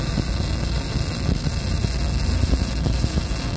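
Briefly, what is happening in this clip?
Wire-feed (MIG) welding arc burning steadily as a weld pass is laid along a steel joint, an even, unbroken noise.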